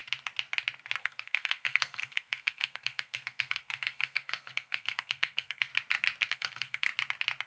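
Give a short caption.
Steady fast typing on an EPOMAKER x Feker Galaxy80 mechanical keyboard with Marble White switches, a gasket-mounted board in an aluminium case: a dense run of keystroke clicks.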